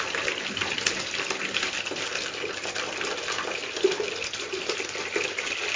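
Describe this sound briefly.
Water pouring steadily out of an opened panel radiator into a plastic basin as the clogged central-heating radiator is flushed of its black sludge.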